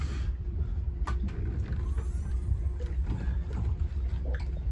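A few knocks from a boat's engine-room deck hatch being lifted and propped open, over a steady low rumble.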